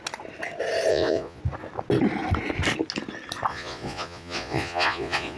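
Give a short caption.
Close-up chewing and lip-smacking of people eating fried paneer pasanda by hand, a run of short wet mouth clicks.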